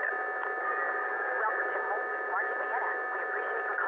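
A telephone line held open while the caller waits: faint steady hum tones with a few soft, indistinct voices in the background, all in the thin, narrow sound of a phone.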